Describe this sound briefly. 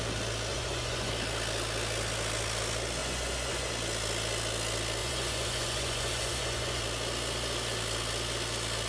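The hydraulic pump of a large RC Caterpillar excavator runs with a steady hum.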